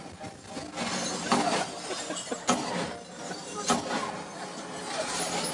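Action movie soundtrack playing loud through a JTR home-theater speaker system: a sudden crash at the start, then a dense wash of effects with sharp hits about every second.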